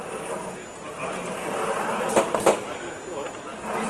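Indistinct chatter of people standing around the pitch, with two sharp knocks in quick succession just past halfway.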